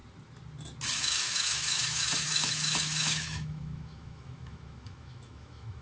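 Small electric screwdriver running for about two and a half seconds, starting about a second in, as it unscrews a screw from a laptop's bottom cover. Its motor gives a steady hum under a loud hiss, then stops abruptly.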